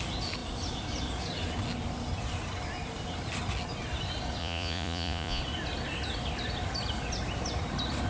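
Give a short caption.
Outdoor lakeside ambience: small birds chirping in quick short notes over a steady background hiss.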